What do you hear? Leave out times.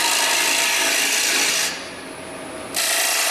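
Carbide hollowing tool cutting the inside of a wooden bowl spinning on a wood lathe: a loud, steady scraping hiss of wood being cut.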